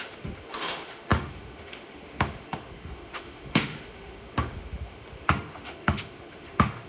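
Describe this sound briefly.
Basketball being dribbled on a concrete driveway.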